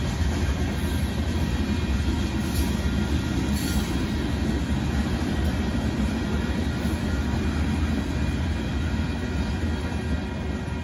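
Freight cars of a Union Pacific limestone train rolling past at a grade crossing: a steady, heavy rumble of steel wheels on rail with clickety-clack, easing slightly near the end.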